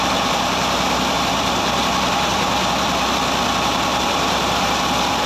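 Combine harvester running at steady speed while unloading, its engine and threshing and auger drive making a loud, even mechanical din as the auger pours threshed wheat into a trailer.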